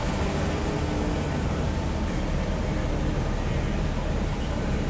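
Steady low rumble and hiss of a car's engine and road noise, heard from inside the moving car.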